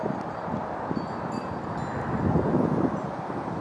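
Outdoor wind rustling and buffeting the microphone, with scattered soft crackles from leaves. A few faint, short high notes sound about a second or two in.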